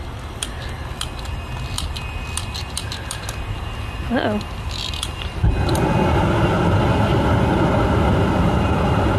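Long-reach lighter's igniter trigger clicking about ten times, then a low whump as the propane burner catches about five and a half seconds in, followed by the steady rush of the burner flame.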